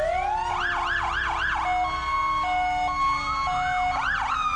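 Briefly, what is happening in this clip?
Several emergency-vehicle sirens sounding at once.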